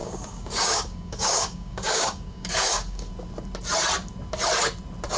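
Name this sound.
cardboard box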